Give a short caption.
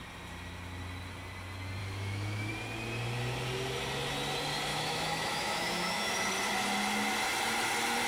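Turbocharged 2JZ-GE straight-six in a Lexus IS300 making a full-throttle pull on a chassis dyno.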